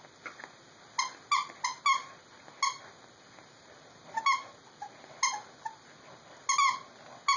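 Squeaker inside a plush reindeer dog toy squeaking as a corgi chews it. There are about a dozen short, high squeaks at an irregular pace, some in quick pairs.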